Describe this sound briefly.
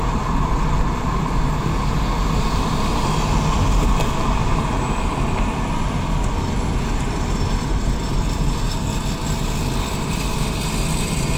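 Steady road noise inside a moving car on a wet road: a low rumble of engine and tyres with a continuous hiss.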